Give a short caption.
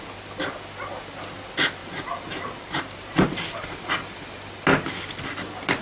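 A small knife cutting through plastic bottle caps to cut out their centre: faint scraping with about seven sharp, irregular clicks as the blade snaps through the plastic.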